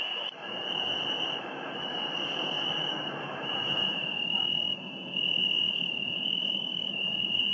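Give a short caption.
Crickets singing at dusk.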